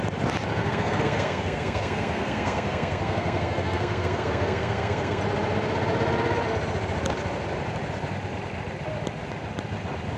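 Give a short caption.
Busy street traffic with a steady low rumble of engines.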